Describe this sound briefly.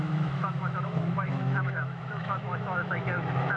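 A pack of racing hatchback engines running hard as the cars pass on the circuit, several engine notes rising and falling together as they brake and accelerate.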